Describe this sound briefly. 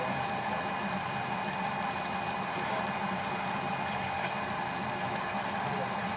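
Prusa Mendel i2 3D printer running, its stepper motors whining steadily as the print head lays down infill.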